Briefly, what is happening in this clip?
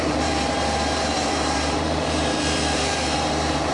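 Bobcat MT100 mini skid steer's engine running steadily under work, with a higher whine that comes and goes over it.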